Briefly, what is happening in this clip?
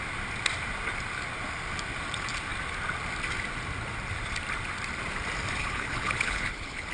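Kayak paddle strokes: water splashing and dripping off the paddle blades, faint and steady, with a few light clicks here and there.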